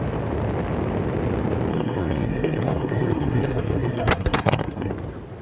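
Low rumble of the Antares rocket exploding moments after liftoff, with a cluster of sharp cracks about four seconds in, after which the rumble fades.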